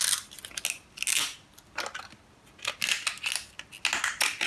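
Plastic wrapper of an LOL Surprise ball being picked at and peeled open by hand. It gives irregular short crinkling, tearing rasps in clusters about a second apart, the busiest near the end.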